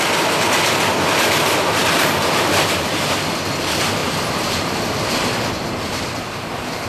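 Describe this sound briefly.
Bangladesh Railway's Panchagarh Express diesel train passing at speed.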